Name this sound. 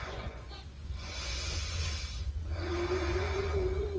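breathing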